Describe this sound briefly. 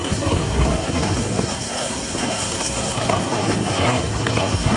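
LSWR T3 class 4-4-0 steam locomotive 563 running along the line, heard from its cab: a steady rumble and rattle of the running engine and wheels on the rails, growing a little louder.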